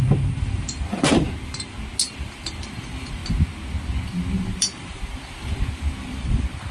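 Scattered light metallic clicks and taps of small steel screws and pins handled against an aluminium motorcycle cylinder head during reassembly, with one sharper knock about a second in. A low rumble runs underneath.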